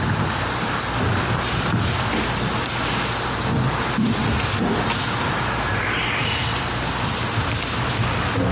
Matobamachi, Yahatanishi Ward, Kitakyushu, Fukuoka, Japan - Kyūdō Practice
Sony WM-D6C / Sony XII 46 / Roland CS-10EM
福岡県, 日本, 10 June 2020, 11:12